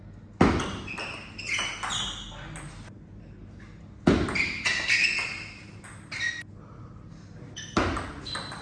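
Table tennis ball being hit back and forth between rubber paddles and bouncing on the table. There are three short runs of quick clicks: about half a second in, around the middle, and near the end, each opening with a louder knock.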